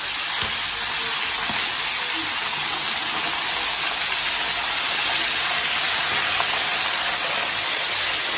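A flour-coated whole chicken frying in a pan of hot sunflower oil, the oil sizzling steadily.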